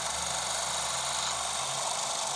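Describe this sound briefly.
Motor-driven three-spindle drill head of a uPVC profile machine running and boring into a white uPVC window profile.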